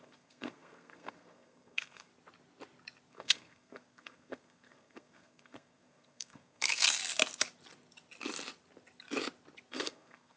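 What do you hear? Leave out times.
Close-up eating sounds.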